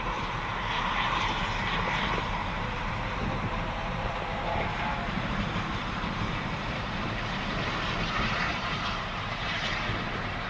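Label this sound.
steam train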